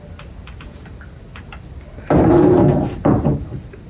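A few faint glass clicks as whiskey is sipped from tasting glasses, then a short breathy exhale after the sip, about two and a half seconds in, and right after it a sharp knock of a glass set down on the table.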